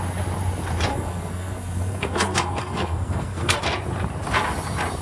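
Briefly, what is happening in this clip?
Komatsu PC210 excavator's diesel engine running steadily under load.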